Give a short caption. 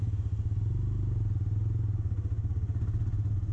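TVS Raider 125's single-cylinder engine running steadily as the motorcycle rides along, an even, rapid exhaust pulse heard from the rider's position.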